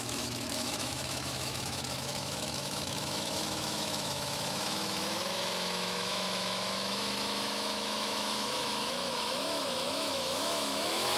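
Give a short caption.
Supercharged engine of a modified two-wheel-drive pulling truck under full power on a pull.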